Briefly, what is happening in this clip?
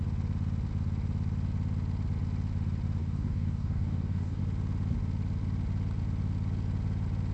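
Simplicity 16 hp lawn tractor engine idling steadily at an even pitch.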